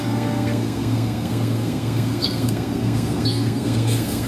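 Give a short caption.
Steady low electrical hum of an electric commuter train (KRL).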